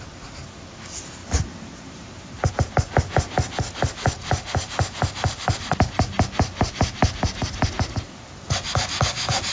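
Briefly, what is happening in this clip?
Stylus tip scratching and tapping across an iPad screen while drawing, faint.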